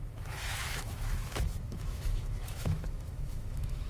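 Meeting-room background through the table microphones: a low steady hum, a brief rustle about half a second in, and two light knocks about a second apart near the middle.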